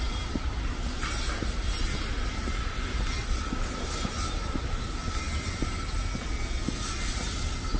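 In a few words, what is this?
engine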